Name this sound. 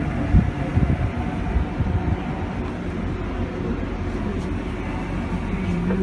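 equipment hum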